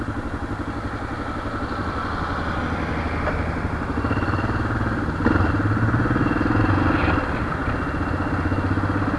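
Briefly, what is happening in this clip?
Yamaha XT600E's single-cylinder engine idling steadily, heard from the rider's position.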